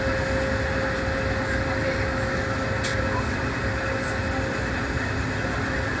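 Steady engine drone and rushing noise of a river sightseeing boat under way, with a faint steady hum that fades out about halfway through.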